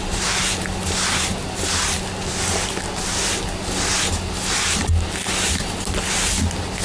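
Rubber grooming glove stroking a cat's fur, a soft rhythmic swishing at about two strokes a second. A single dull thump about five seconds in.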